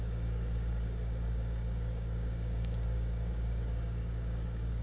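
Steady low background hum, even and unchanging, with a faint tick about three seconds in.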